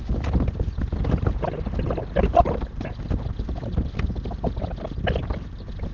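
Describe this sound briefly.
Small square straw bales being handled on wooden wagon decks: irregular rustling and knocks of bales and boots on the boards, with wind noise on the microphone.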